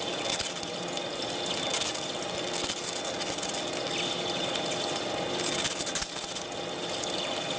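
A heavy-duty lathe's cutting tool turning a large steel rotor shaft: a steady metallic scraping hiss of the cut, with a dense crackle of chips breaking off.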